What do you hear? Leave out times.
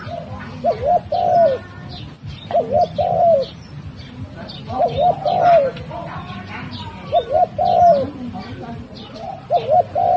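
A dove cooing.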